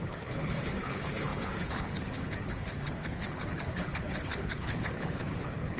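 A kitchen knife rapidly scoring and dicing the flesh of a half watermelon, a quick run of crisp clicks, several a second, through the middle, over a steady low background rumble.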